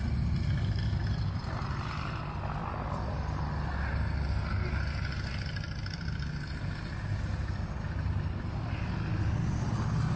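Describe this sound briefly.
Two police touring motorcycles running at low speed, their engine sound rising and falling as the bikes maneuver.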